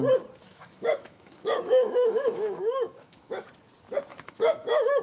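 A dog whining and yipping in a run of short cries that rise and fall in pitch, in two main bouts, the second near the end.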